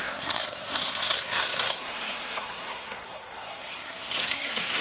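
1979 Dodge van's engine running as the van drives across a gravel lot toward a dirt jump, heard from a distance. Rushing noise swells about half a second in and again near the end.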